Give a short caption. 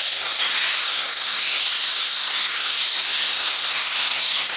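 Pressure washer jet spraying water onto a car's bodywork: a steady loud hiss whose tone shifts in slow sweeps as the spray moves.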